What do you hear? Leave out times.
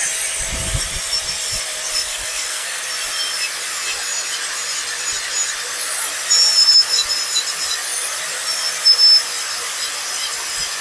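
An angle grinder spins down after being switched off, its whine falling away. A quiet pause follows with a few clicks and knocks of tools being handled.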